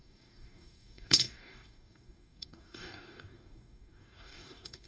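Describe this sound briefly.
Small tools and parts handled on a workbench during a soldering repair.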